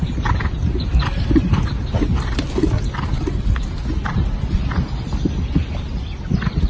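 Holsteiner show-jumping horse cantering on grass, its hoofbeats coming as a run of soft, dull strikes about two a second.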